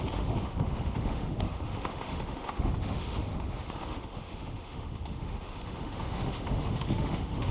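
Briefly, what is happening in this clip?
Mountain bike rolling fast down a snowy, rocky singletrack: wind buffeting the bike-mounted camera's microphone over the rumble and rattle of tyres and frame on snow and stones.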